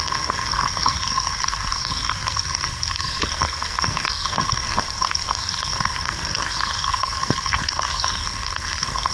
Vyžuonos, Lithuania, lake Lydekis underwater
Hydrophone. Some distant species.